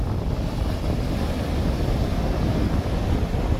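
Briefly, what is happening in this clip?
Strong wind buffeting the microphone, with the rumble of a jet airliner flying overhead beneath it.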